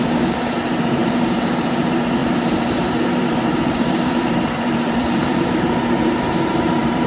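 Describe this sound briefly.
Steady machine hum with a constant low tone and a fainter higher tone over an even hiss.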